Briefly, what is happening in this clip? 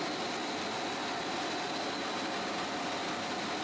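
Helicopter engine and rotor noise heard inside the cockpit in steady flight: an even, unbroken drone with a constant high whine.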